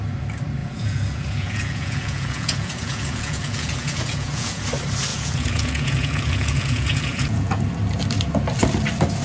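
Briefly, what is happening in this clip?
An egg frying in a pan on a gas stove, sizzling over a steady low hum.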